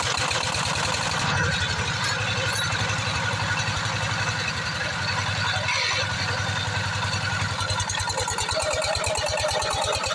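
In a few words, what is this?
diesel engine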